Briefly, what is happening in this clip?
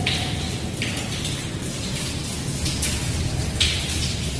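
Heavy storm rain, loud and even, with a steady low hum beneath it, heard from inside a vehicle.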